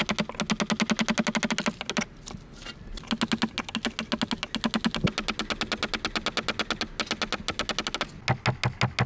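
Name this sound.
chisel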